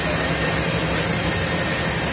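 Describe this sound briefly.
City road traffic passing at a roadside stop.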